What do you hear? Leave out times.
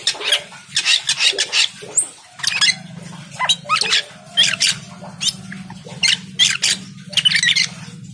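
Caged cucak keling (Asian glossy starling) singing busily: a rapid, continuous string of sharp chirps, squeaks and short whistles.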